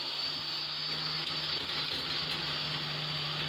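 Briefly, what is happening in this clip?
Diesel engine of a dump truck labouring up a steep dirt slope, a steady heavy drone.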